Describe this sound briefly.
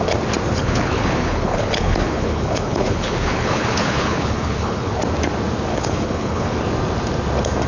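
Grooming shears snipping, trimming the hair around a Shih Tzu puppy's foot.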